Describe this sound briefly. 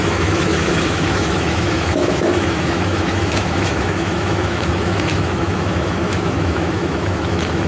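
Steady even hiss of background noise, with a few sharp metallic clinks.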